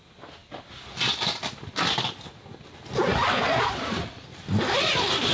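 A tent's fabric door being unzipped: a few rustles and knocks, then two long raspy zipper pulls of about a second each, the second near the end.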